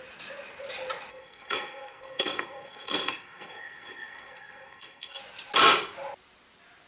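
Laser-cut thin wooden pieces being pressed and popped out of their sheet by hand: a string of light wooden clicks and knocks, with a quick run of small ticks and then the loudest knock about five and a half seconds in.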